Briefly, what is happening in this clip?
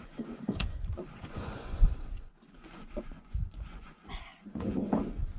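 Irregular knocks, rubs and brushing of a nylon hand line being hauled in hand over hand over the side of a wooden boat.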